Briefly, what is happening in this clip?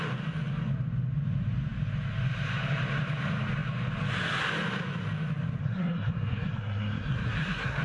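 A loud, steady low rumble that starts abruptly.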